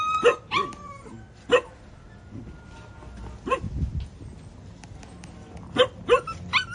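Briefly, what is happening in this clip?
Black-and-tan puppy crying in distress at being shut in a cage: short high whines and yelps that rise and fall in pitch.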